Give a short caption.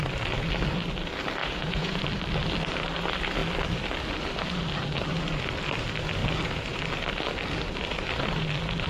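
Bicycle tyres rolling over a dirt and gravel trail: a steady crackle of grit with small rattles and ticks, under a low hum that wavers up and down.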